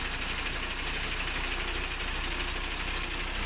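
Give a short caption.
Concrete mixer truck's diesel engine running with the drum turning while it discharges concrete down the chute.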